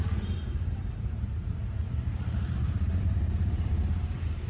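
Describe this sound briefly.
Auto-rickshaw engine running steadily while the three-wheeler drives through traffic, heard from inside the open cab.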